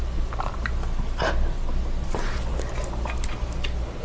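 Mouth sounds of eating spicy noodles: chewing with a few short, wet clicks, then sips of broth drunk straight from the tipped-up metal bowl.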